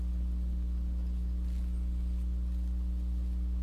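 Steady low electrical hum with a few faint rustles of hands handling deer hair, and one short click right at the start.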